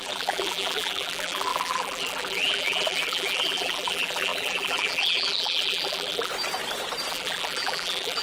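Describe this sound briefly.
Birds singing over a steady rush of flowing water. The birdsong comes in short runs of chirps and trills.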